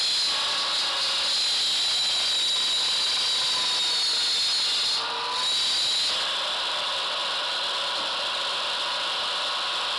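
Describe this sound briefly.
Posch sawbench running loud and steady while log rounds are cross-cut on its circular blade, its whine changing pitch a few times as the blade works through the wood.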